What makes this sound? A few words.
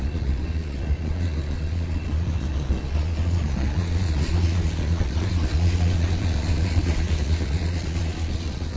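freight train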